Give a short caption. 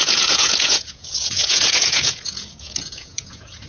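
Whole tilapia scrubbed with salt against a rough stone slab to take off the scales.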